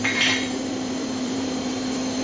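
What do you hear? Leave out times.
Blacksmith's hand hammer striking hot steel on an anvil.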